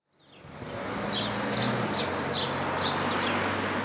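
Outdoor background noise with a steady low hum, fading in over the first second. A small bird chirps repeatedly over it, about two to three short high chirps a second.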